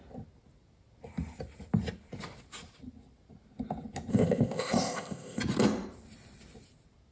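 Scattered light clicks and knocks of small brass handle pins and a wooden handle scale being handled and set against a knife tang on a wooden workbench, with two sharper knocks in the second half.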